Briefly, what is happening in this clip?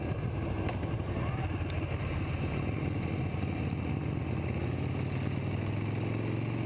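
Motorcycle engine running at road speed, heard from the moving bike.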